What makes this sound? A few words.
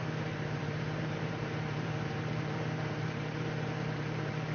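machine hum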